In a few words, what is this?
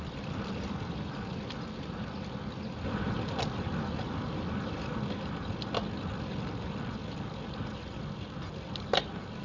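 wind noise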